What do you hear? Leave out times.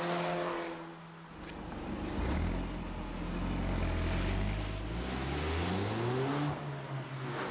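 Mercedes-Benz CLA 200's turbocharged four-cylinder engine running through an Armytrix turbo-back exhaust. First come a few quick rev blips with the exhaust valves open in loud race mode.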